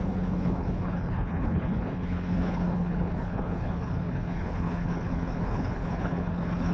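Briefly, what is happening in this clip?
ATV engine running under a rider on a dirt trail.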